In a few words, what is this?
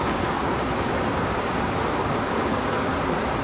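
flowing water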